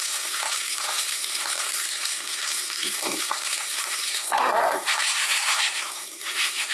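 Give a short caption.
Kimchi pancake batter sizzling steadily in oil in a nonstick frying pan.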